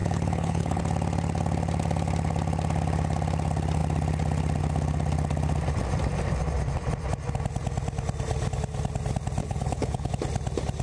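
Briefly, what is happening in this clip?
2006 Harley-Davidson Road King Classic's V-twin engine through aftermarket Cycle Shack pipes, picked up by a helmet-mounted mic while riding.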